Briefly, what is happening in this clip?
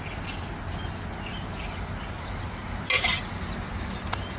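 Crickets chirring steadily in a high, even drone with a faint pulsing edge, over a low rumble.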